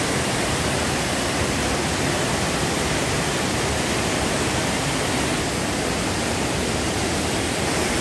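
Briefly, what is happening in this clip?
Steady rushing of a white-water mountain torrent and waterfall in a narrow rock gorge, a loud, even noise.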